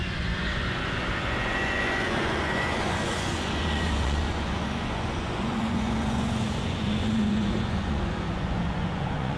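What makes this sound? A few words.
SUV engine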